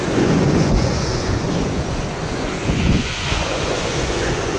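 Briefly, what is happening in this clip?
Surf washing over a rocky shoreline, with wind buffeting the microphone in a few low gusts.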